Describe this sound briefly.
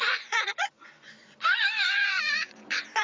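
A young girl's voice: short bursts of laughter.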